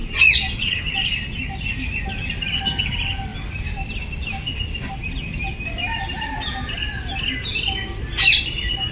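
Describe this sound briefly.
Birds chirping and calling in the background over a steady high-pitched whine, with three sharp clicks spread across the stretch.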